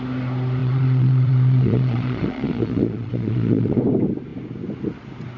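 The twin Garrett TPE331 turboprop engines of a Cal Fire S-2T Tracker air tanker at takeoff power, a steady propeller drone as it accelerates down the runway. Gusts of wind buffet the microphone in the middle.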